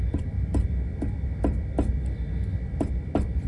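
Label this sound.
glue bottle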